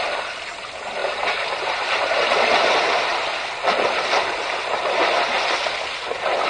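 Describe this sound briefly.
An African elephant wading through a waterhole, the water sloshing and splashing around its legs.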